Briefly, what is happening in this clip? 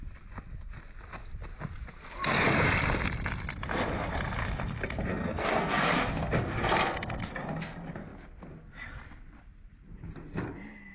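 Steel wheelbarrow loaded with rocks being pushed over rough dirt, the rocks rattling in the tray.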